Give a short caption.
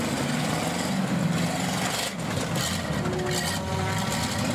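Several demolition derby cars' engines running and revving at once, pitches rising and falling over a dense, steady din.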